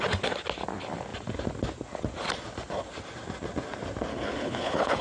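A sheet of A5 copy paper being folded and creased by hand against a tabletop: irregular crackles and sharp taps as the paper is pressed and flattened along its folds.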